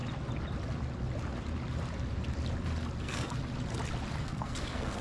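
Wind rumbling steadily on the microphone, with a few faint clicks and rustles from the fish and rag being handled near the end.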